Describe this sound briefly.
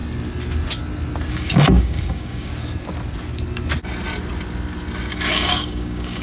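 Metal shovel digging in loose sandy soil: scattered scrapes and crunches of the blade going into the dirt.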